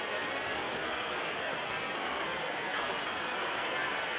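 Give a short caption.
Rough sea with breaking waves, a loud, steady, dense rush of water noise.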